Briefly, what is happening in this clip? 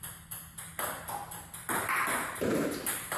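Table tennis ball clicking in quick succession as it bounces on the table and is struck off the bat.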